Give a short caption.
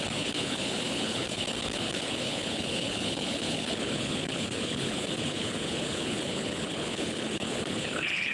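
Steady rush of wind and jet engine noise in the cargo hold of a C-17 Globemaster III in flight with its paratroop door open.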